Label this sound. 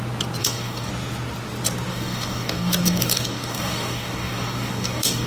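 lock mechanism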